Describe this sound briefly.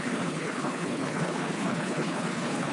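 Steady, loud drone of industrial plant machinery running: an even rush of noise with a low hum and several faint steady tones, without any distinct knocks or changes.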